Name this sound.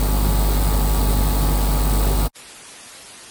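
mains hum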